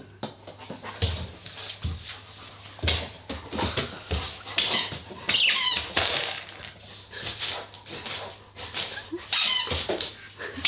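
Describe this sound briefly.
Dog chewing and worrying a squeaky toy.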